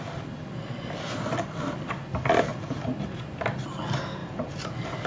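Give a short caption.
Ashford wooden drum carder at work as fleece is fed and pressed onto its toothed drums: a dry rasping and scraping of the carding teeth through the wool.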